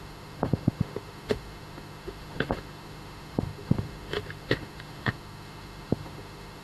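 A male lion chewing on an antelope carcass: a dozen or so sharp, irregular cracks and crunches of teeth on bone and flesh.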